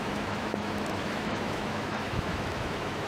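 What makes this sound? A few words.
rain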